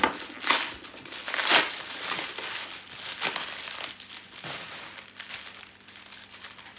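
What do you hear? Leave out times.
Plastic bubble wrap crinkling and rustling as it is pulled and unrolled by hand from a crystal sphere.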